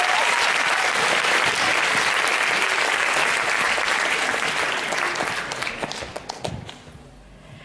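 Large audience applauding, a dense patter of many hands clapping that thins out and fades away about six and a half seconds in.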